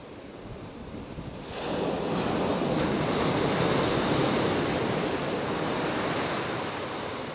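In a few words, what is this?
surf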